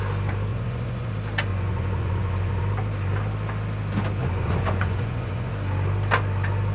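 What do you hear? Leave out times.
Diesel engine of a JCB 3DX backhoe loader running with a steady low hum while the backhoe bucket digs into a heap of soil.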